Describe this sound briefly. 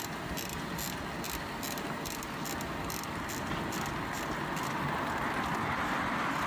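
Pedal go-karts and a towed bicycle trailer rolling along asphalt: steady tyre and road noise with light clicking and rattling.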